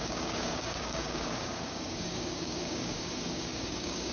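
Potato-and-semolina finger fries deep-frying in hot oil: a steady sizzle of bubbling oil, with a few small pops in the first second or so.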